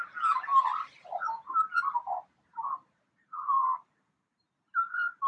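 Magpie making mimicked calls: a quick run of short wavering phrases that rise and fall in pitch, then a few separate bursts with pauses between them.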